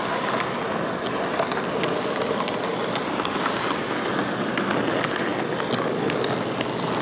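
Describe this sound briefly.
Model Amtrak bilevel passenger cars rolling past on the track: a steady rolling noise of wheels on rails with frequent sharp clicks as the wheels cross the rail joints.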